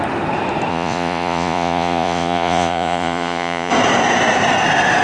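A Nuremberg U-Bahn DT3 train approaching a platform in the tunnel: a rail rumble that grows louder from about three seconds in, as a steady electric whine of several tones comes up over it.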